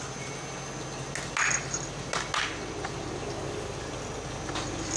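Four short, sharp clicks in two quick pairs about a second apart, over a steady low hum.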